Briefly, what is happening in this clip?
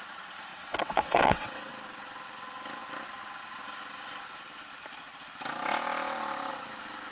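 Bajaj Pulsar NS 200's single-cylinder engine running steadily under way, heard from the rider's seat over wind noise.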